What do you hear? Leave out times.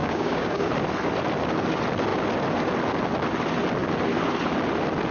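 Navy MH-60 Seahawk helicopter running with its rotors turning, a steady rotor and turbine noise.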